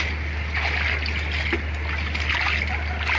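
Shallow muddy water splashing and squelching in short, scattered bursts as hands grope and scoop through mud for fish, over a steady low hum.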